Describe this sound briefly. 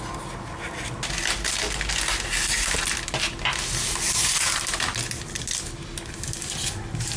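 Crinkling and rustling of a clear cellophane sleeve around a pack of paper die-cuts as it is picked up and handled.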